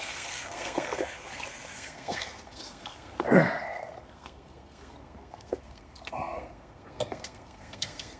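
Common carp splashing in a landing net at the water's surface, then water trickling and dripping off the mesh as the net is lifted out. A short falling vocal sound comes about three seconds in.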